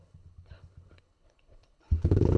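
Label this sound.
motorcycle engine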